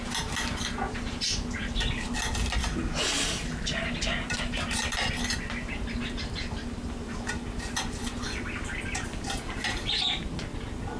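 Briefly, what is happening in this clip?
A kitchen knife chopping green beans on a ceramic plate: irregular clicks and taps as the blade strikes the plate, with a faint steady hum underneath.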